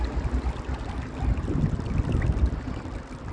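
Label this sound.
wind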